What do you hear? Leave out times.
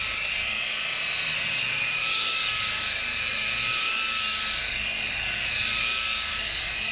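DeWalt rotary polisher with a wool pad running steadily against a car door panel, buffing out 1500-grit wet-sanding marks.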